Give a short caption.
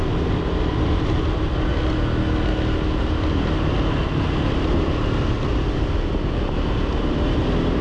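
Wind buffeting the microphone and steady road noise from a motorbike riding at speed.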